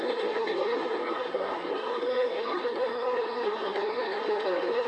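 Model BR 232 diesel locomotive's DCC sound decoder playing a recorded diesel engine idling steadily, heard through a small EM1 speaker fitted in the fuel tanks.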